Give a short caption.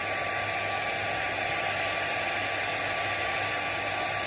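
Steady rushing air of an electric blower with a faint steady whine, growing slightly louder. It is the airflow that spins the propellers of a model plane.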